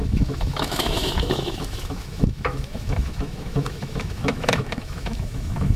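Rickshaw jolting along a rutted, potholed dirt road: its frame rattles and knocks at irregular moments over a steady low rumble.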